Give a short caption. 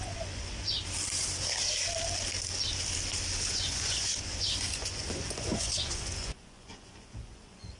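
Dry palm fibre being torn from a palm trunk by hand.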